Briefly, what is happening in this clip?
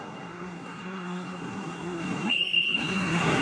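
Renault Clio rally car engine driven hard at speed, revving up and dropping repeatedly through gear changes, with tyre noise on wet tarmac, in three passes cut one after another.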